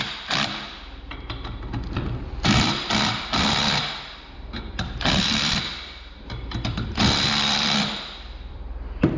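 Cordless power tool running in three bursts of about a second each, driving down the centre screw of a bridge-style press bar to compress the brake piston of a torque hub final drive. A sharp click near the end.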